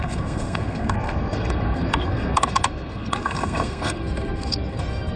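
Scattered light clicks and knocks from a Rhino-Rack ski and fishing rod carrier being worked by hand as its clamp is unlatched and opened, with a few quick clicks together around the middle. Under them runs a steady low rumble.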